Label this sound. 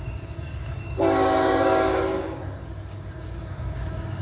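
train horn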